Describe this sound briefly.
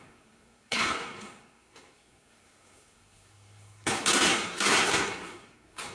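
Wire pan grates being set down onto a gas stove's stainless steel top: a series of sharp metallic clanks and rattles, about ten of them with quiet gaps between.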